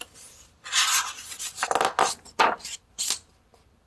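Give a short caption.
A picture book's paper page being turned by hand: a few light clicks.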